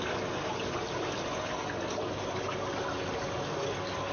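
Steady splashing, running water in a large aquarium tank as a plastic fish bag is held down in the water, with two small splashes a little past halfway.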